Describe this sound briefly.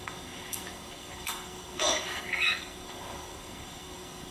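A few light clicks and clinks of a metal spoon against foil tart tins as cheesecake filling is pressed and dropped into the mini crusts.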